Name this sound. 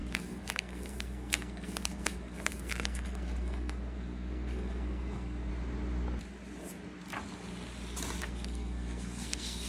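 paper squishy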